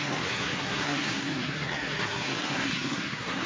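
Several motocross bikes' engines running hard at high revs as they race around the track, with the pitch wavering up and down.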